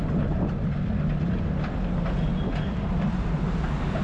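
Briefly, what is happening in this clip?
Steady low rumble of road traffic.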